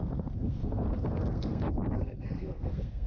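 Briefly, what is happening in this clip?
Wind buffeting the microphone.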